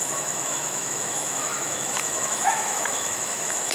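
Crickets chirring steadily in a high-pitched drone, with a couple of sharp clicks near the end.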